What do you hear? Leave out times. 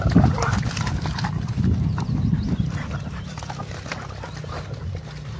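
Small dogs moving about on a muddy bank: a few faint, short whines and the patter of paws on wet ground.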